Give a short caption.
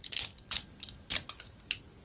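Support material being picked and snapped out of a freshly 3D-printed plastic siren part with pliers and fingers: irregular crackling and crunching snaps, some in quick clusters, with short pauses between them.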